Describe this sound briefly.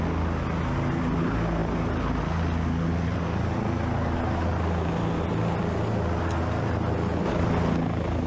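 Rescue helicopter's rotor and engine running steadily and loudly overhead, heard from a rescuer hanging on the hoist cable beneath it, with a deep, steady drone under a rushing noise.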